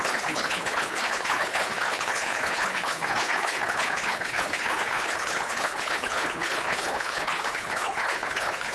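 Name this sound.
applause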